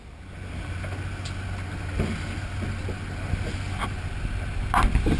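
Small dive boat's motor running steadily with a low hum. A sharp click and then a louder knock come near the end.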